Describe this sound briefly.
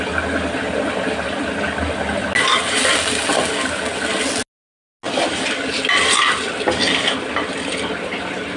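Rice grains sizzling in hot oil in a pressure cooker as they are poured in and stirred with a wooden spatula, which scrapes and clicks against the pan.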